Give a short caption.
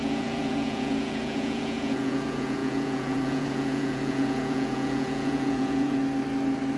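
A fire engine's engine running steadily at idle, a continuous hum with several fixed tones.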